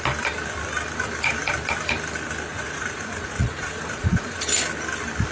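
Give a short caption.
Wood-carving chisel struck with a wooden block mallet, cutting into a carved wooden dome: a run of sharp, irregular taps, some in quick clusters of two or three.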